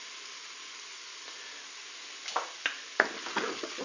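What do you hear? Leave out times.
Chicken pieces and onion sizzling steadily in the hot non-stick bowl of a Cookeo multicooker set to browning.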